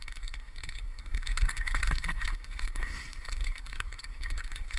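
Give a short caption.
Mongoose XR-350 alloy mountain bike running fast over a rough dirt trail: tyres on the dirt with many small rattles and clicks from the frame and drivetrain over the bumps, over a steady low rumble of wind on the microphone.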